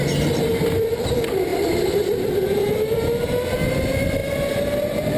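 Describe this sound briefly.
Go-kart heard from on board while racing.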